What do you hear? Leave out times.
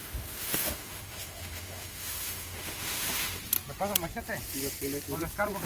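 Dry grass and brush rustling, with scattered crackles, as a hand works through the vegetation around a burrow mouth.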